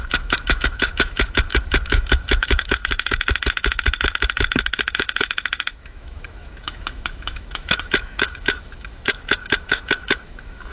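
Paintball marker firing in rapid semi-automatic strings, several shots a second. The shooting speeds up about two and a half seconds in and stops about five and a half seconds in, and two shorter bursts follow near the end. A faint steady high whine runs under the shots.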